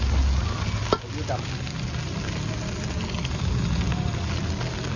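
Food sizzling and frying in a hot wok as it is stir-fried, with the metal spatula scraping and tossing it. About a second in, one sharp knock, likely the spatula striking the wok.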